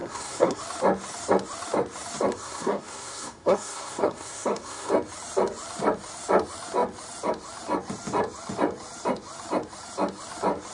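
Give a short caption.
DIY UV flatbed printer built from an Epson R1400, printing.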